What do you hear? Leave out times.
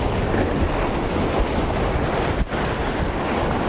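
Strong wind buffeting the microphone over the steady wash of surf breaking against the jetty.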